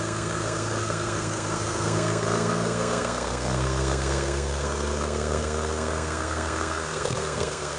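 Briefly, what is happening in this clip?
BMW R1200RT's boxer-twin engine under way through a run of bends, its revs rising and falling over and over as the throttle is opened and closed, over a steady hiss of wind.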